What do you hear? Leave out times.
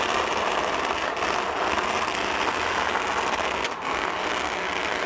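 Car engine held at high revs during a burnout, its rear tyres spinning and smoking on the track, making a loud, steady noise.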